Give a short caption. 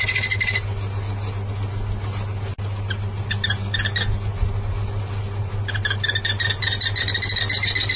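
A takur tenggeret barbet calling.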